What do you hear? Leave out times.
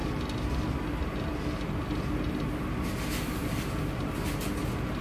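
Steady running noise of a passenger train heard from inside an Indonesian executive coach.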